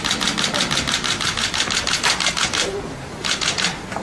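Still-camera shutters firing in a rapid burst of clicks, about nine a second for nearly three seconds, then a second short burst just before the end.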